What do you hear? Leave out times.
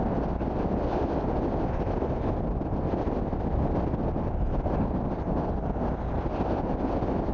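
Steady rush of wind buffeting the microphone of a camera travelling at speed downhill, mixed with the roll of longboard wheels on tarmac.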